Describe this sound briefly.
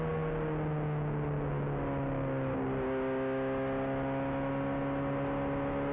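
Ferrari F430 GT's V8 engine heard loud from inside the cabin at racing speed. Its pitch climbs under acceleration and falls off repeatedly as the car is driven through the gears.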